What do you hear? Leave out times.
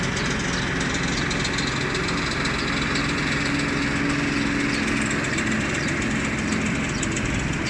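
Cargo barge's diesel engine running steadily as the boat motors down a lock channel, a low drone under a wash of noise.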